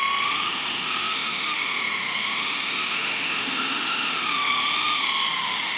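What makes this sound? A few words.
wall sander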